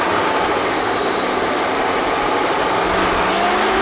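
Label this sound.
truck engine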